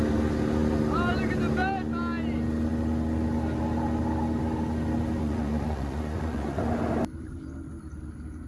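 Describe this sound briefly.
Outboard motor of a small boat running steadily under way, with water rushing along the hull.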